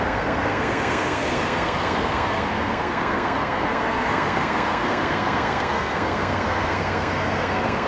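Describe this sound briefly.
Condor Airbus A330-900neo's twin jet engines at takeoff thrust: steady jet noise through the takeoff roll and climb-out.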